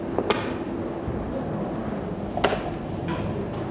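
Two sharp knocks about two seconds apart, with a few fainter ticks, over steady room noise: a handheld microphone being handled and set down.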